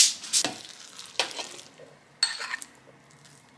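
Kitchen handling sounds while making meatloaf: a loud rushing hiss that stops shortly after the start, then a few light knocks and rustles of utensils and the meat mixture being handled.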